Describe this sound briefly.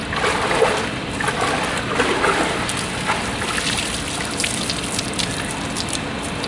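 A person plunging into a swimming pool.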